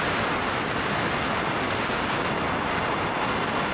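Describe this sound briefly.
Steady in-flight noise from a flying-wing RC plane carrying the camera: wind rushing over the airframe and microphone, mixed with a faint continuous whine from the propeller motor.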